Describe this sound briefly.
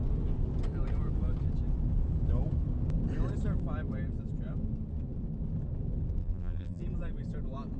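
Honda car driving on a dirt road, heard from inside the cabin.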